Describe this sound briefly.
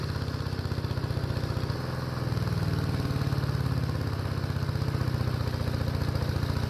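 Single-cylinder engine running steadily under load, belt-driving a motor used as a generator, its note dipping and recovering now and then. An arc-welding electrode fed from the generator crackles on a steel plate over the engine.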